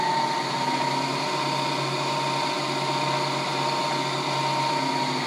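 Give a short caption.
Clausing-Kondia FV-1 vertical mill's variable-speed head running with the spindle in back gear, a steady mechanical whine with one clear high tone.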